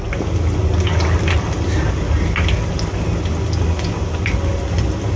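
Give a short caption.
Hot oil in a kadhai sizzling and bubbling as gram-flour-battered egg pieces deep-fry, with scattered small pops and crackles.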